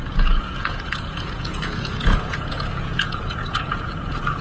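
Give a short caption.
Bicycle in motion on a paved road: irregular clicks and rattles from the bike's parts over a steady bed of road and wind noise.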